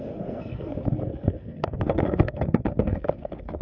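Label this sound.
water splashing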